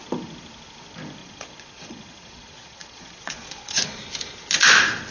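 Hand tool worked against a rubber A/C hose: a few light clicks and taps, then one loud, short crunching snap about four and a half seconds in.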